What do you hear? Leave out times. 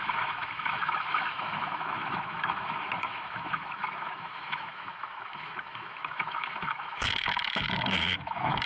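Fast, muddy floodwater rushing around a kayak, with scattered paddle splashes and knocks.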